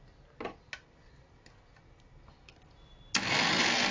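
Two light clicks, then about three seconds in an Orient electric mixer grinder switches on suddenly and runs loud and steady, grinding soaked poppy seeds and green chilli into paste in its steel jar.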